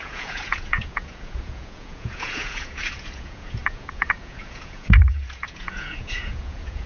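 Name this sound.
footsteps in water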